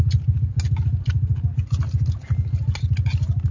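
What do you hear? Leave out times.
Spoons clicking and scraping against a plate and a steel bowl as people eat, over a loud, steady low pulsing drone like a small motor running nearby.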